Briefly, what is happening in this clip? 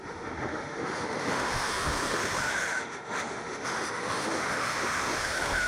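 Gas blowing out of an oil wellhead under high pressure in an uncontrolled blowout.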